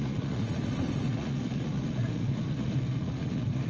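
Drag-racing motorcycle engines running in a steady, loud drone, with no clear rise or fall in revs.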